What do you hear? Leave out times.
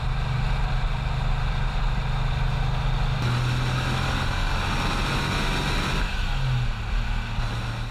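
Air-cooled flat-six of a 1995 Porsche 911 (993 generation) cabriolet cruising at highway speed: a steady engine drone mixed with road and wind noise.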